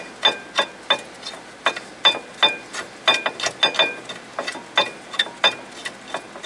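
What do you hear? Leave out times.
Light metallic clicks and ticks from a brake caliper bracket and its pad clips being handled against the rotor.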